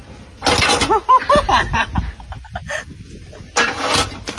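Knocks and clunks from the hand-turned handle of a food-chute feeder set in an enclosure's glass front, with a quick run of short rising-and-falling voice-like calls about half a second in and another sharp knock about three and a half seconds in.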